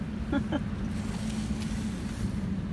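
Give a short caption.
A steady, low engine drone that holds one pitch throughout.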